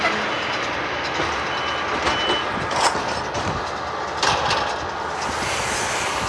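Tractor engine running and a McHale round baler-wrapper working as it is pulled along a swath of cut grass, a steady mechanical rumble with scattered clicks and clatter.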